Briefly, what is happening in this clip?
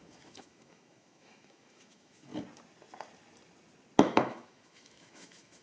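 A few scattered light knocks and taps, as of things being handled on a kitchen counter, against quiet room tone.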